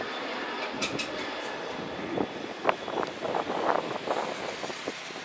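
Jet engine noise from a Lion Air narrow-body airliner rolling along the runway, heard across the airfield as a steady rush with irregular louder bursts.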